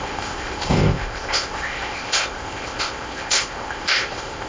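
Kitchen utensils knocking and clinking against a copper saucepan while pasta e patate is stirred: a heavy knock about half a second in, a few light clicks, and another heavy knock near the end.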